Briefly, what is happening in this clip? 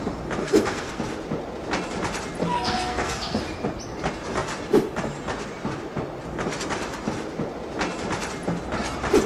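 Freight train running along the track.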